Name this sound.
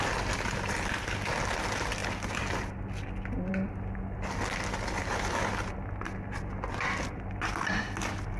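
pork rinds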